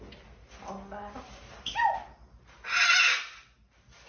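African grey parrot vocalising: soft voice-like mumbling about a second in, a short loud sliding whistle-like call at about two seconds, then a loud harsh squawk lasting under a second near three seconds.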